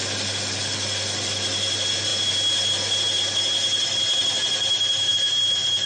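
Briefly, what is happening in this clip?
Electric motor of a Timken-type friction tester running with a steady hum, and a high, steady screech of the loaded steel test parts growing louder: the lubricant film breaking down under load, the test counted as failed.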